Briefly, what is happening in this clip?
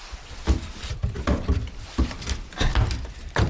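Several soft, irregular thumps and clicks of handling noise as a boy shifts about on a wooden floor and handles a plastic water bottle.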